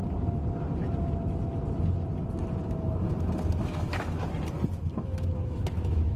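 Cabin noise of an Airbus A350 on its landing rollout: a steady low roar of the aircraft decelerating along the runway, with a thin whine that slowly falls in pitch as it slows. A brief sharper sound comes about four seconds in.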